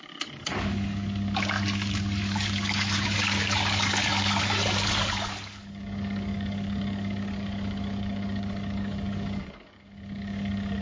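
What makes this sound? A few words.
washing machine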